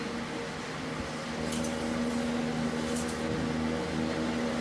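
2003 Chevrolet Silverado's engine idling steadily with the hood open, warming up. Two faint brief ticks in the middle.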